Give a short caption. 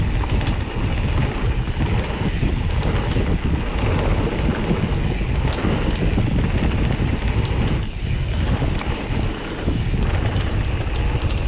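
Wind buffeting the microphone of a mountain bike's handlebar-mounted action camera during a downhill trail ride, mixed with the bike's tyres and rattle over the dirt and rock.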